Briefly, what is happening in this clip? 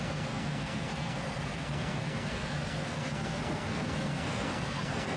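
Electric air blower of an inflatable bouncy castle running steadily with a loud, low hum.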